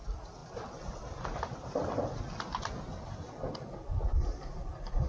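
Computer keyboard being typed on slowly: a handful of faint, scattered key clicks, some in quick pairs.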